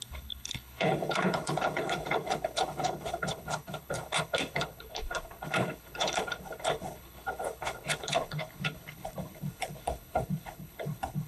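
Metal parts of a MIG welder's wire-feed drive being handled: the wire guide plate is set back into place and its screws are turned finger tight. A sharp knock about half a second in, then a run of irregular small metallic clicks and taps.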